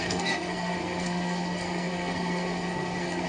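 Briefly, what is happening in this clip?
Small electric-driven winch of a tripod drop-hammer pile driver running with a steady hum while it hoists the hammer.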